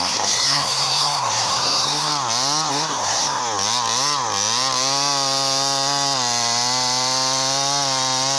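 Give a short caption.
Two-stroke Falcon chainsaw cutting into a teak trunk, its engine pitch rising and falling as it bogs under load in the cut.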